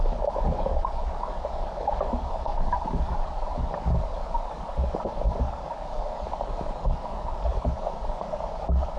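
Muffled underwater noise picked up by a submerged camera: a low rumble with irregular soft knocks and clicks, and one louder thump about eight and a half seconds in.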